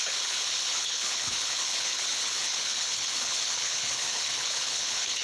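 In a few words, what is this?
frying pan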